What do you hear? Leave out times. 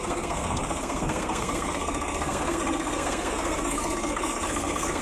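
Tractor engine running steadily at a low, even pace.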